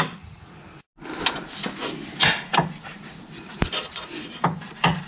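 Hands and tools working on fittings in a car's engine bay: a handful of sharp clicks and knocks, the loudest a little under two and a half seconds in, over rubbing and rustling of hoses and parts.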